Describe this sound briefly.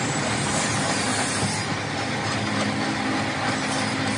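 Metalwork on a steel frame.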